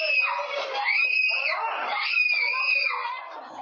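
Children screaming in distress: three long, high-pitched screams in a row.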